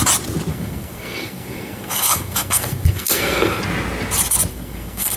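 Sharpie marker writing on notepad paper: faint, short, intermittent scratchy strokes as letters are drawn.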